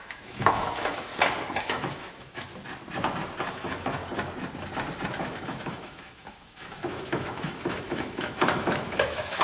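Irregular clicks, knocks and rubbing of gloved hands working the oil dipstick in and out of a UTV's engine bay.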